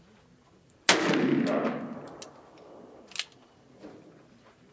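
A single shot from a .480 Ruger five-shot single-action revolver with a 4 5/8-inch barrel, about half a second in. Its report echoes and rolls away over roughly two seconds. A sharp click follows a couple of seconds later.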